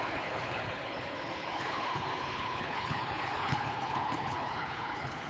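Basketball game in a large sports hall: a basketball bouncing on the wooden court a few times over a steady din of players' and spectators' voices.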